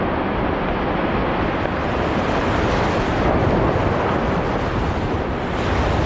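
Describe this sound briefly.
Ice calving from the front of the Perito Moreno glacier: a long, continuous crash and rumble of collapsing ice and churning, splashing lake water as the chunks plunge in.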